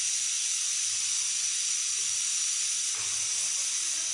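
Pressure cooker hissing steadily as steam escapes from its vent.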